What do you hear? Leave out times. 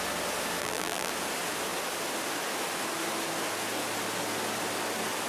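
Steady, loud rush of the torrent and waterfalls in a narrow Alpine rock gorge, the Großarler Ache pouring through the Liechtensteinklamm.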